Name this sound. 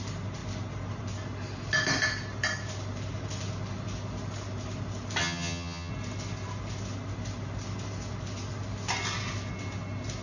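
spoon and pot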